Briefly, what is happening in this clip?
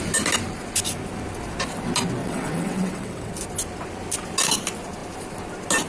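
Metal spoons clinking and tapping as a soft cheese-and-vegetable filling is scooped and spooned onto fried aubergine halves.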